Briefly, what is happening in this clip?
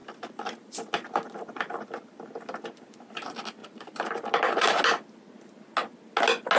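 Wood pieces and a metal bar clamp knocked and shifted about on a workbench.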